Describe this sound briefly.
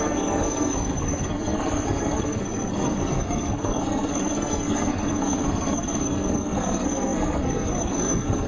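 Helicopter hovering low overhead: a loud, constant rush of rotor and engine noise with a steady high-pitched turbine whine on top.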